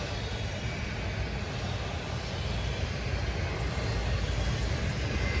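Freight train rolling past: a steady low rumble from the cars' wheels on the rails, growing a little louder near the end.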